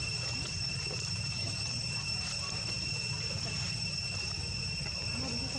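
Insects trilling steadily at a high pitch over a low background rumble, with a few faint clicks.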